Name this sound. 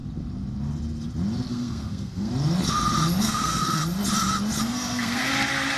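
rally car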